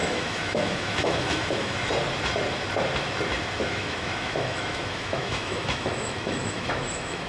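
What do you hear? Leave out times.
KiHa 20 diesel railcar of the Mizushima Rinkai Railway running by, its wheels clicking over the rail joints in quick, uneven groups over the steady drone of its DMH17 diesel engine.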